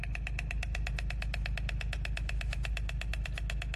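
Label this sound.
stork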